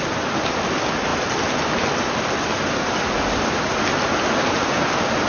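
Steady rain falling: an even, unbroken rushing noise.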